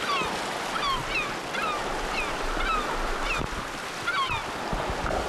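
A flock of birds calling, many short downward-falling calls overlapping, over the wash of water and wind. A single knock sounds about two-thirds of the way through.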